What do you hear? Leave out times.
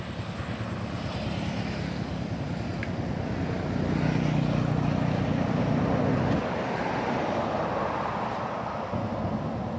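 An engine running with a fast, even beat.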